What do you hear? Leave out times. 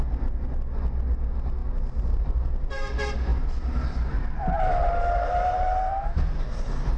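Steady road-traffic rumble with car horns.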